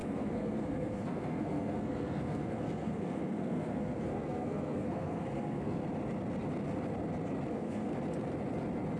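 Steady, loud jet airliner cabin noise in flight, heard from inside the cabin at a window seat: engine and airflow noise, even and unchanging, with a faint steady hum.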